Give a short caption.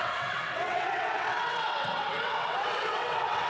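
Group of players calling and shouting over one another during a running ball game, with a ball striking the floor and hands and footsteps on the wooden court, echoing in a large sports hall.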